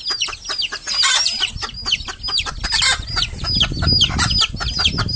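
Young chicks peeping steadily, a quick string of short high cheeps several a second, with a few brief scratchy noises and a low rumble in the second half.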